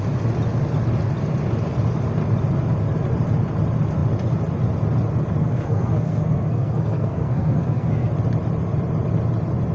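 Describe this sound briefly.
Steady low engine and road rumble heard from inside a moving vehicle.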